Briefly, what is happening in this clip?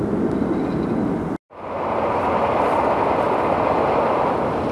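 Steel roller coaster's new Sky Rocket II trains running on test runs.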